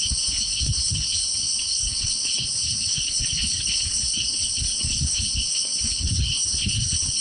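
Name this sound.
insects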